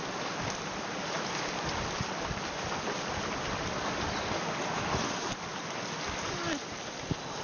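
Shallow stony river running, a steady rushing babble of water, with a few short low knocks scattered through it.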